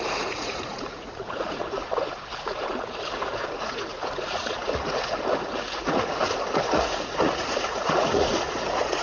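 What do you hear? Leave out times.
A big splash as a person plunges into a river.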